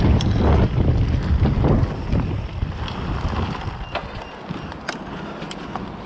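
Mountain bike riding along a dirt trail: wind buffeting the camera microphone over the tyres' rolling on the dirt, with a few sharp clicks and rattles from the bike. The wind noise eases off about halfway through, leaving a quieter rolling hiss.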